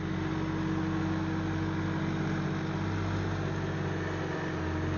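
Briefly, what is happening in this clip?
1973 Hoover Senior upright vacuum cleaner running over carpet: a steady motor hum with a sustained whine.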